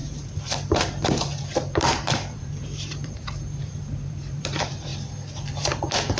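A tarot deck being shuffled by hand: clusters of crisp card slaps and taps, the loudest about one to two seconds in and another group near the end, over a steady low hum.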